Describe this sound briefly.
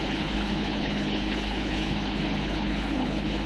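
A motorboat's engine running steadily at an even pitch, over a constant rushing noise of wind and water.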